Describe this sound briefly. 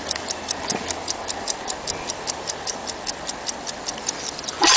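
Antique French clock's escapement ticking quickly and evenly, broken up by loud clatter and knocks as the clock and its case are handled.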